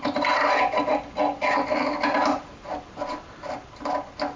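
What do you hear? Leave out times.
Stroke-length shaft of an Atlas 7B shaper being fed by hand through the oiled bronze bushes in the main casting.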